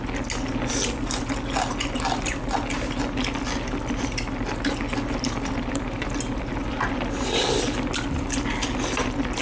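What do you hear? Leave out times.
Close-miked eating sounds: wet chewing and sucking on boiled samgyetang chicken meat, with small chopstick and bowl clicks scattered throughout.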